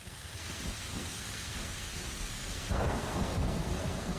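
Steady heavy rain, with a roll of thunder breaking in about three seconds in and rumbling on.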